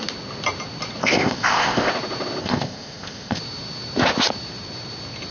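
Watercolor painting supplies being handled: a scattering of light clicks and taps, with two short clusters of clatter about a second in and again near the end, and a single sharp click about two and a half seconds in.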